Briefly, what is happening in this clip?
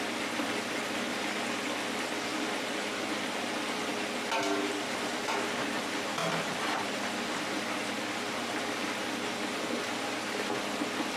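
Seafood deep-frying in an electric countertop deep fryer: the oil sizzles steadily, with scattered sharp pops and crackles.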